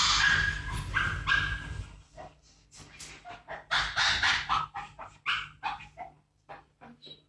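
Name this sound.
dog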